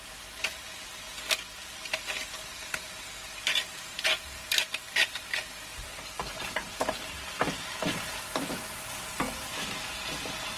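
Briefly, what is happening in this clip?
Chicken pieces sizzling in oil in a stone-coated wok, with a wooden spoon scraping and knocking against the pan as they are stirred.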